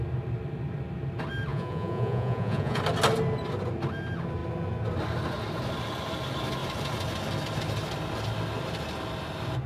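ATM cash dispenser mechanism running as it counts and moves the banknotes out to the slot. There are two short tones and a sharp click about three seconds in. From about five seconds in the mechanism runs busier and steadier, then cuts off just before the end as the cash is presented.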